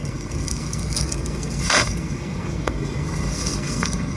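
A cast net being gathered and handled on a boat's bow deck: light rustling and crackling of the mesh over a steady low rumble of wind and water. About one and a half seconds in comes a short, loud knock, and a second later a sharp click.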